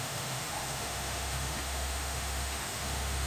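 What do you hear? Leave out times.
Hot oil sizzling steadily as drops of gram-flour batter deep-fry into boondi.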